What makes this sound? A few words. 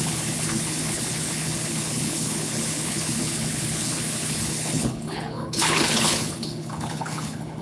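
water tap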